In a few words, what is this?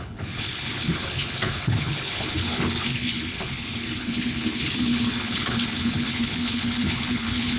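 kitchen faucet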